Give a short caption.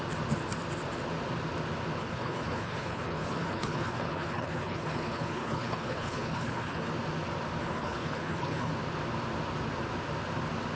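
Electric desk circulator fan running with a steady whir and a faint steady hum.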